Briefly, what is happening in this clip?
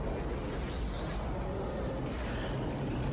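Typhoon-force wind and driving rain buffeting the phone's microphone in a loud, steady rumble.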